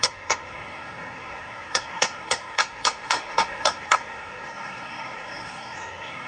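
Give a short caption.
Metal end of a beekeeping hive tool tapping small finish nails through the wooden wedge strip of a hive frame: a quick run of five sharp taps.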